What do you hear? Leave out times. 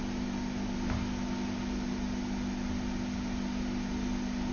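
Hands softly stroking and rubbing a bare back, faint under a steady low hum and hiss.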